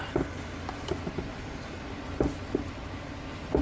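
Hands handling a cardboard product box, trying to get its snug-fitting lid off: a few short taps and knocks of fingers and box against each other over a quiet background.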